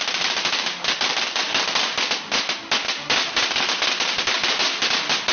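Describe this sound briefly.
Ground fountain firework crackling.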